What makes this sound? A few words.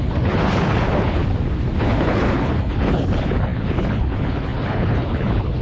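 wind noise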